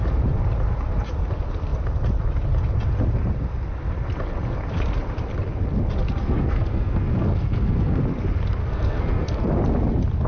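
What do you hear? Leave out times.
Wind buffeting the microphone of a camera riding on a Cyrusher XF900 e-bike along a dirt trail, a steady low rumble, with scattered light clicks and rattles from the bike over the bumps.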